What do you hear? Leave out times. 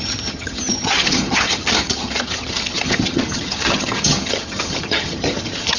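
Plastic tarp crinkling and rustling under puppies scrambling about on it, in many short irregular crackles.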